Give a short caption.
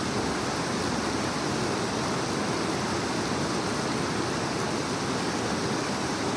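A creek running fast over rocks: a steady, unbroken rush of white water.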